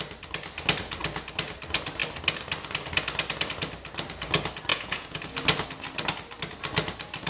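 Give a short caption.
Speed bag being punched, rebounding off its platform in a fast, continuous rattle of strikes.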